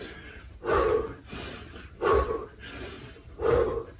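A man breathing hard through a squat-jump set, with three forceful breaths out about a second and a half apart, one with each jump.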